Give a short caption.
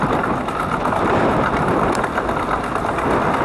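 Steady road traffic noise, with motor vehicle engines running.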